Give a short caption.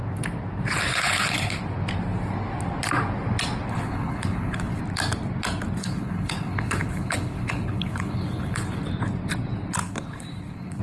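Slime with water being squished and kneaded by hand in a bowl: a string of sharp wet clicks and pops, with a few longer squelching stretches, over a faint steady hum.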